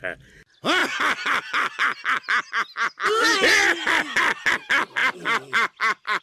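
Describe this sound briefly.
Anime voice acting: an old man's hearty 'bwahahahaha' laugh, a long fast run of 'ha' syllables.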